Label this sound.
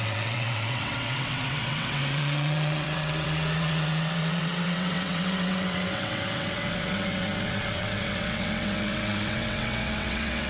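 car engine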